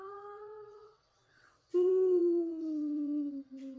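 A voice holding two long drawn-out vowel cries: the first rises in pitch and fades about a second in, and the second, louder, starts about two seconds in and slowly falls.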